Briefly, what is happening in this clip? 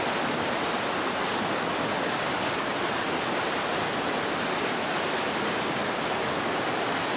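Steady, unbroken rush of a stream running high in spate after heavy rain.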